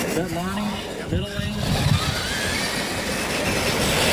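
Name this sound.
RC truck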